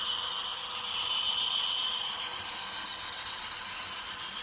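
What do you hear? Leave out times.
HO scale model freight train, with Union Pacific diesel locomotives leading tank cars, rolling past close by: a steady mechanical whir and rattle of motors and wheels on the track.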